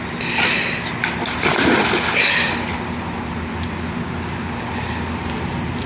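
A child jumping into a swimming pool: a splash about one and a half to two and a half seconds in, then the water sloshing, over a steady low hum.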